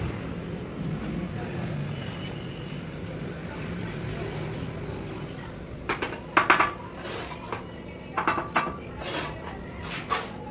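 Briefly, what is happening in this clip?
Steel bricklaying trowel knocking and scraping on bricks and mortar as bricks are set and cut.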